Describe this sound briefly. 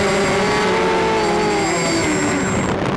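Motors and propellers of a model C-124 Globemaster aircraft in flight, heard from a camera mounted on board: a steady, multi-toned drone with a thin high whine.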